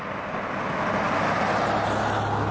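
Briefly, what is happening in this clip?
Road traffic: vehicles passing one after another, each rising to a swell of noise and fading away.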